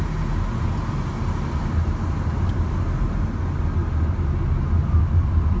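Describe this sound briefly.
Steady engine and tyre road noise heard from inside a moving car's cabin.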